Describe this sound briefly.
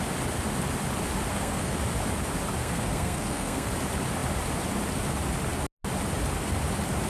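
Water rushing steadily over a small rocky cascade into a stream pool.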